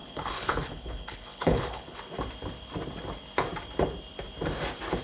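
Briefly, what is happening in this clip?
A dish brush scrubbing patent leather high heels in a plastic bowl of soapy water: irregular scratchy brushing strokes and wet sloshing, with occasional sharp knocks.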